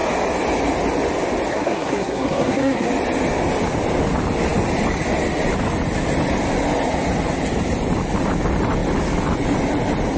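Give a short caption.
Freight train of silo wagons passing close.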